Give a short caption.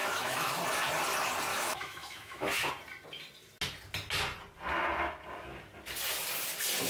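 Water running and splashing during a baby's hair rinse in a plastic bath seat.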